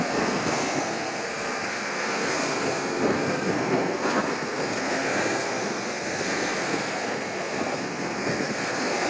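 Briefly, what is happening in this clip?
Strong wind blowing across the microphone, mixed with the wash of choppy waves, as a steady rushing noise.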